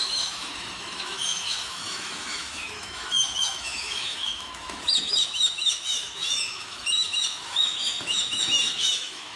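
Young galahs (rose-breasted cockatoos) calling together with many short, high-pitched calls, sparse at first and coming thick and fast from about halfway through.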